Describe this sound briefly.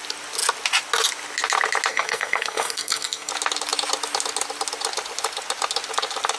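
Irregular small metallic clicks and rattles of a hex key working the case screws of a Farmertec MS660-clone chainsaw crankcase while the aluminium case halves are handled, with a few sharper clicks now and then.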